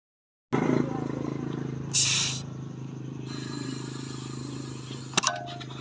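Air compressor running steadily while a motorcycle tyre that is low on air is inflated through a brass air chuck on the valve. A short hiss of air comes about two seconds in, and a sharp metallic click about five seconds in as the chuck comes off.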